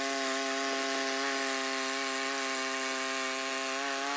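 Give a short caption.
Engine of a Woodland Mills HM130MAX portable bandsaw mill running steadily while the band blade saws through a log.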